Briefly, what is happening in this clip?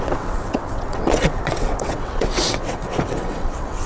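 Hands unpacking a cardboard box with a moulded plastic tray, lifting out a coiled cable and a small boxed router: scattered rustling, scraping and light knocks of packaging.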